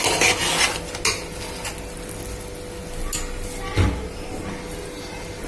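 Metal ladle scraping and clinking against the inside of a metal pot as cooked biryani rice is stirred and turned over. There are a few scrapes and clinks early in the stirring, then one sharper clink and a dull knock a little past halfway.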